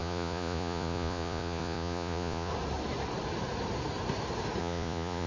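Standing river wave rushing steadily: a constant, even whitewater noise with no breaks.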